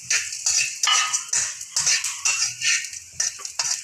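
Metal spatula scraping and knocking against a metal karahi, in quick irregular strokes about three a second, as melon seed kernels are stirred and fried.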